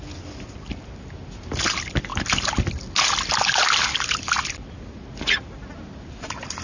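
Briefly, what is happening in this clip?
A hooked tilapia lifted out of the water on a pole line, splashing and flapping.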